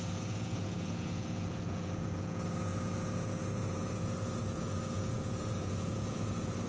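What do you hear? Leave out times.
Dive boat's engine running steadily at cruising speed, a constant drone with a steady hum in it, over the rush of churning wake water.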